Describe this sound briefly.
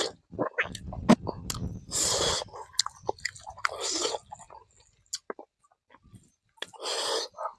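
Close-miked chewing of hand-eaten rice and smoked pork.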